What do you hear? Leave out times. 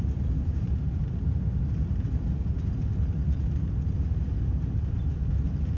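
Airbus A380 touching down, heard from inside the cabin.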